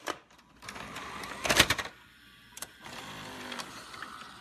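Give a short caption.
Video cassette recorder mechanism loading and starting a tape: a run of clicks and clunks over a mechanical whir.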